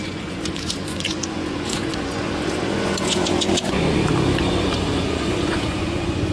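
Baby macaque eating rambutan from a hand, with small sharp wet clicks of chewing and lip-smacking in two short runs. A low steady rumble sits underneath and gets louder about four seconds in.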